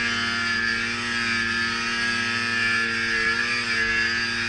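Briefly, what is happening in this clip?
Snowmobile engine running at high, steady revs while sidehilling through deep snow, its pitch dipping and recovering briefly a couple of times.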